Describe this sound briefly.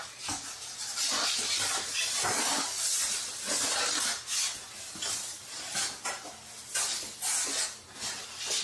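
Cardboard shipping box being opened by hand: flaps folded back and scraping, and the plastic-wrapped packing inside rustling.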